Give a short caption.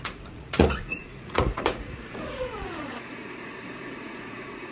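A bedroom door's knob and latch turned and the door pushed open.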